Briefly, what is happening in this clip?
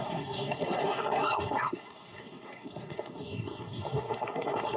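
Birds chirping outdoors.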